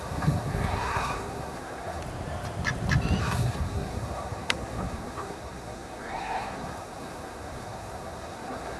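Waterfowl in an aviary enclosure calling: a few short calls about half a second in and again about six seconds in, with a low rumble in between.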